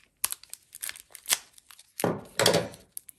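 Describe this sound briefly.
Clear plastic blister pack being cut with scissors and pulled open.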